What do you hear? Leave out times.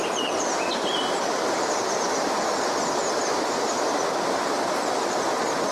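Fast mountain river rushing over rocks, a steady, even sound of water.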